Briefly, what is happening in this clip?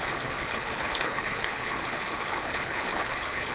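Light rain falling: a steady, quiet hiss scattered with faint drip ticks.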